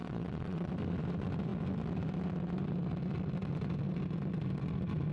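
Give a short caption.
Ariane 5 ECA rocket at liftoff: the Vulcain 2 main engine and two solid rocket boosters give a loud, steady roar with a deep low rumble.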